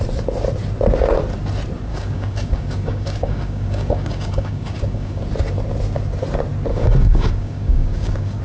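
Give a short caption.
Paperback manga volume being handled and its pages flipped.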